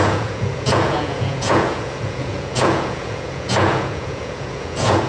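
Kitchen knife slicing a tomato on a cutting board: six knocks of the blade striking the board, about one a second, over a low steady hum.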